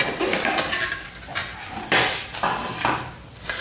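Cardboard packaging and a plastic-wrapped bundle of cables being handled: irregular rustling and light knocks, with a longer rustle about two seconds in.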